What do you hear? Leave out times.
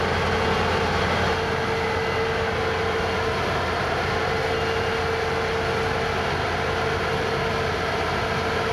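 Claas Lexion 760 combine harvester running steadily while unloading rice through its unloading auger.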